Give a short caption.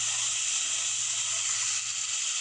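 Freshly added wet tomato, ginger and green-chilli paste sizzling loudly in hot mustard oil in a kadai.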